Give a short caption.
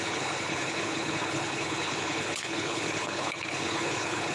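Sharp metal taps over a steady workshop hum.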